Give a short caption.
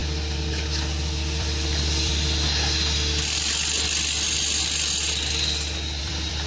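A steady low mechanical hum runs throughout.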